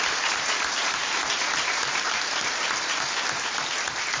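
A large audience applauding steadily, with many overlapping hand claps.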